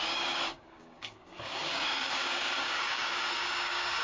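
Einhell TE-CD 18 Li cordless drill driver's motor whining as its bit works into a wooden block. There is a short run of under a second, then, after a pause, a longer run that rises in pitch and holds steady for about three seconds.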